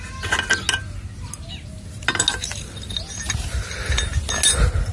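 Light metallic clicks and taps from brass sprinkler-nozzle parts and steel hand tools being handled. One sharper, ringing metal clink comes near the end.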